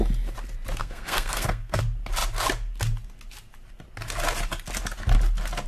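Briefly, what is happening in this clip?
Plastic wrap and foil hockey-card pack wrappers being torn open and crinkled by hand, in repeated bursts, with small clicks and taps from handling the cardboard box and cards.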